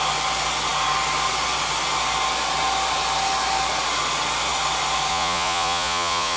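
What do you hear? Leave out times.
Handheld hair dryer running steadily, a even rush of air with a faint motor whine, blowing on wet chalk paste to dry it.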